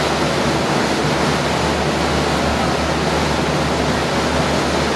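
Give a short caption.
Steady rushing of a motor boat's churning wake water behind the stern, mixed with strong wind over the boat.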